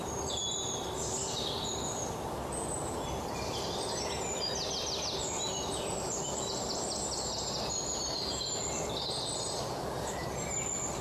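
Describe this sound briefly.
Many small birds chirping and trilling over a faint, steady background hum.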